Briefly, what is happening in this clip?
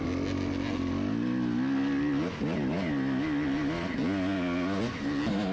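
Dirt bike engine revving as it is ridden off-road, its pitch rising and falling over and over as the throttle is opened and closed.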